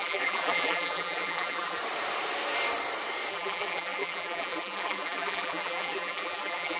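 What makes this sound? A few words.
hair dryer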